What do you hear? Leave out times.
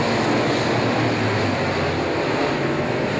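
Dirt late model race cars' V8 engines running hard as the pack laps the dirt oval, a loud steady drone whose pitch wavers as cars pass.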